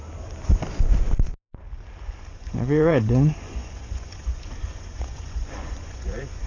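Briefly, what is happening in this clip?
Mountain bike riding down a dirt trail, with rolling rumble and wind rush on a helmet camera's microphone. Several wordless whoops and hollers from the riders cut through it.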